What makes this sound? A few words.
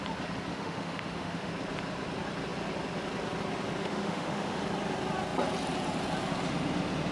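motor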